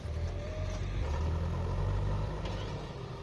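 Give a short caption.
Diesel engines of a JCB backhoe loader and a farm tractor running, the engine note rising and falling as the loader works soil into the tractor's trailer.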